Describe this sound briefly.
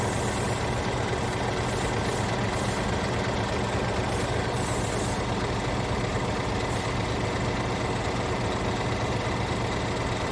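Scania R410 tractor unit's 13-litre inline-six diesel idling steadily.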